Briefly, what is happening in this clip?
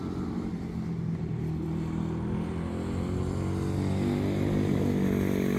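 Quarter midget race car's single-cylinder Briggs & Stratton Animal engine lapping a small dirt oval.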